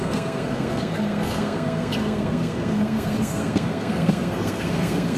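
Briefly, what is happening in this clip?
A train of CP Arco passenger coaches rolling slowly past on the rails, a steady rumble and hum with a few brief high squeaks and clicks from the wheels.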